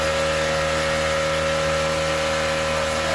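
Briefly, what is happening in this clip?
Small outboard motor running at a steady speed, a constant engine drone over an even hiss.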